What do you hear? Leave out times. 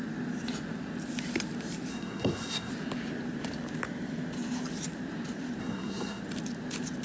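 Steady low hum with scattered small clicks and taps.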